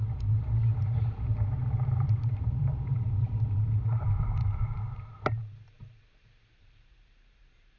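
Low, steady rumble of wind and road noise on a bicycle-mounted GoPro while riding. It drops away after a sharp click about five seconds in, as the bike comes to a stop, leaving faint street background.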